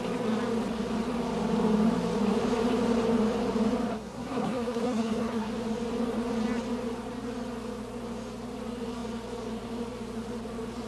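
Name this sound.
drone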